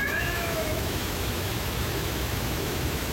Soundscapes > Nature
Whining Ru 07/09/2022
animal, cat, cat-sound, field-recording, kitten, kitty, pet, purr, purring